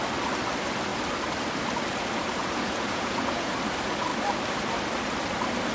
猴洞坑溪, 礁溪鄉白雲村 - stream
stream, waterfall
Zoom H2n MS+ XY
Yilan County, Taiwan, 7 December, 13:10